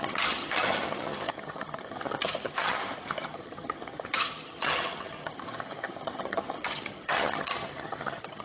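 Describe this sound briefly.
Skateboard wheels rolling over stone paving tiles, broken by about seven sharp clacks of the board popping and landing on flatground tricks, several of them in quick pairs.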